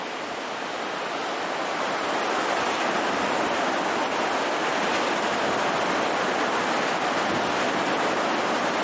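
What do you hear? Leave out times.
Ocean surf.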